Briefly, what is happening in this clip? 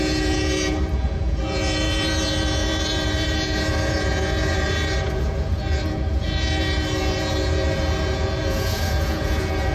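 A Norfolk Southern freight train's boxcars roll past close by with a steady, loud rumble of steel wheels on rail.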